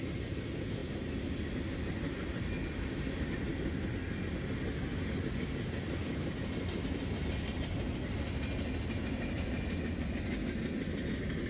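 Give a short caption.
Freight cars of a Union Pacific manifest train rolling past steadily: a continuous, even rumble of steel wheels on the rails.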